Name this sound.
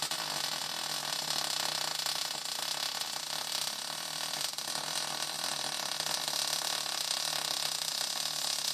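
welding arc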